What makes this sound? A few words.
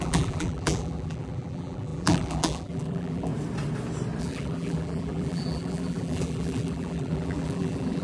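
dough slapping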